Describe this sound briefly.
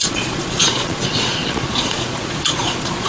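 A person biting and chewing crisp raw fruit slices at close range.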